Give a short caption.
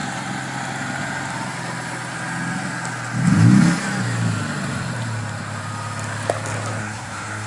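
Pickup truck engine running at low revs under load as the truck crawls over rocks.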